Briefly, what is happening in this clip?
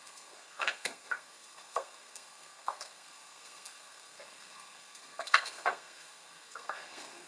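Scattered knocks and clinks of wooden legs and metal fittings being handled while a small stool is put together.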